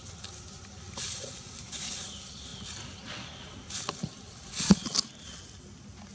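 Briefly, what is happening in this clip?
Dry leaves and twigs rustling and crackling as macaques sit and pick through the leaf litter.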